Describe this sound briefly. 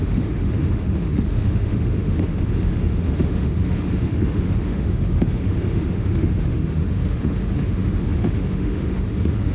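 Heavy hurricane rain hitting the car's roof and windshield, heard inside the cabin with a steady low rumble from the car and its tyres on the flooded road. Small ticks of rain impacts run through a constant hiss.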